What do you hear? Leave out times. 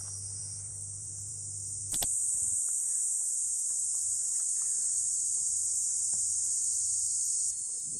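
A steady, high-pitched shrilling chorus of cicadas.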